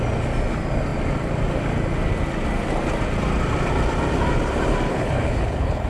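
Yamaha R15M's 155 cc single-cylinder engine running steadily at low road speed, with wind rumble on the microphone.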